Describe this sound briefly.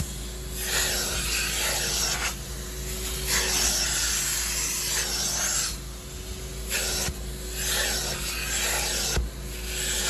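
Carpet and upholstery extractor running steadily while its clear upholstery hand tool is drawn in repeated strokes across a cloth car seat.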